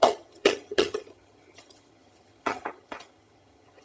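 Clear acrylic stamp block tapped onto an ink pad to ink it. There are a few short, light taps in the first second or so, then another small cluster of taps near three seconds.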